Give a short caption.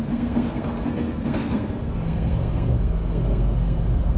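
Double-decker AC express train running on the rails, heard from on board: a steady low rumble with a few sharp clacks from the wheels.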